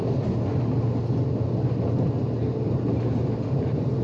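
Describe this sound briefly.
Steady running noise of a CPTM electric commuter train heard from inside the carriage: an even rumble of wheels on rail and traction equipment while the train is under way.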